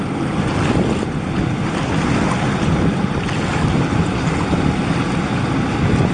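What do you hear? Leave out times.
Wind buffeting the microphone over choppy harbour water, a low uneven rumble with the wash of water, as a large container ship passes close by; no distinct engine tone stands out.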